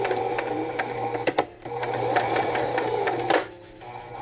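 Spiegel electric sewing machine straight-stitching: a steady motor hum with quick, even ticking of the needle strokes. It stops briefly twice, with a sharp click just before the second stop, as darning rows are sewn back and forth.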